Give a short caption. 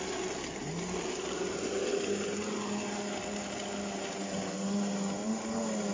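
Electric drink blender running steadily.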